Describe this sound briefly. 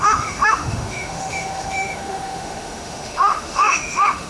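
Male Eurasian teal calling.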